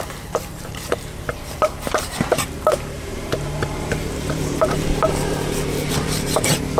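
Cleaver slicing through seared beef and knocking on a wooden chopping block: a quick, uneven run of sharp knocks in the first three seconds, then fewer, more spaced ones.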